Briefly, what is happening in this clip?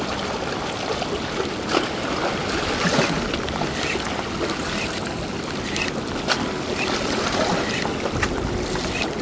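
Steady wash of sea waves and wind against a concrete breakwater, with a few small clicks scattered through it.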